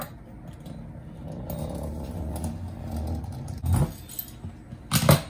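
Metal fluted pastry wheel rolled along fresh pasta dough on a granite countertop, trimming off the excess edge of the agnolotti strip: a soft low rumble for about two seconds, then a few sharp knocks and clinks of the metal cutter against the counter.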